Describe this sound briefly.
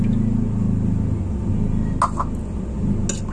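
Evaporated milk being poured into a ceramic mixing bowl, over a steady low hum.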